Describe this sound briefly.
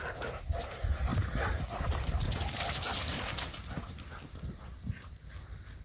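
Dogs (a borzoi, a golden retriever and a poodle) running and playing on grass, their paws thudding in quick irregular strikes.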